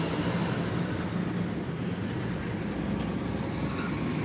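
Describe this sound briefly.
Heavy truck engine running steadily in street traffic.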